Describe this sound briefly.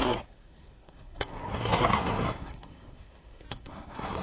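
3D-printed HO-scale toy train rolling over 3D-printed plastic track, a continuous rattling, scraping rumble picked up by a camera riding on the train.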